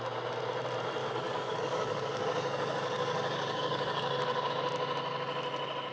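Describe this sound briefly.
Diesel engine sound from a Legomanbiffo Class 70 sound file, played by the DCC sound decoder through an EM1 speaker in a Bachmann Class 70 model locomotive. It runs steadily with a strong bass and grows louder as the model approaches and passes with its wagons.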